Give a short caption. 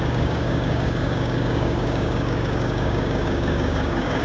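FPT marine diesel engine idling just after starting.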